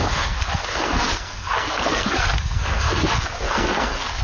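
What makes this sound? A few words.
wading water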